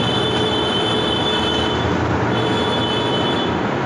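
Chalk writing on a blackboard, with a high thin squeal in two stretches of a second or two each, over steady room noise.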